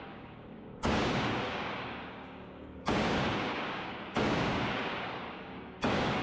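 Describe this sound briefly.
Five gunshots from a firearm fired in an indoor shooting range, irregularly spaced, each ringing out in a long echoing decay.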